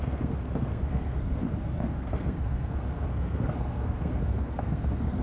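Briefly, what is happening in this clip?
Distant Independence Day fireworks and firecrackers popping and banging over a steady low rumble.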